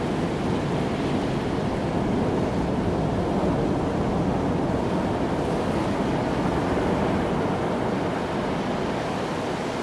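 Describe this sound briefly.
Ocean surf.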